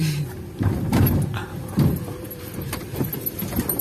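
Car bumping over potholes on a rough dirt road, heard inside the cabin: suspension thuds and interior rattles over a low rumble, with the biggest jolts about a second in and at two seconds.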